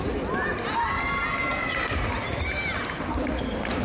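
Badminton rally on a wooden sports-hall court: shoes squeaking in high, short squeals as players move and lunge, mostly in the first three seconds, with a few sharp racket hits on the shuttlecock and dull footfalls.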